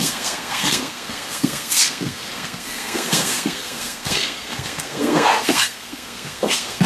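Gi fabric rustling, with scuffs and shuffles of bodies and bare feet on a foam grappling mat as two grapplers break apart and reset their position. A single sharp thump on the mat comes about six and a half seconds in.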